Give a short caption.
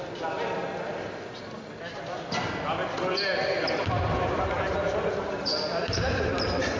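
A basketball bouncing on a hardwood court amid players' shouts and calls, in a large, mostly empty arena.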